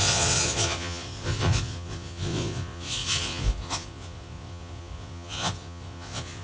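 Adhesive tape runner rolled across paper, a short rasp lasting under a second, followed by a few sharp clicks and taps as the paper square is handled and pressed onto the planner page.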